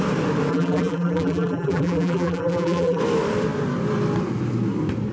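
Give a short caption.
A field of winged sprint cars racing on a dirt oval, several V8 engines at high revs, their notes wavering up and down as they go off and on the throttle through the turns.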